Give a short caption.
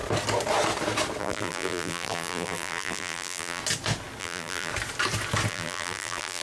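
Cellophane shrink-wrap being torn and crumpled off a trading-card hobby box, with irregular crinkling and small clicks from the cardboard box and foil card packs being handled.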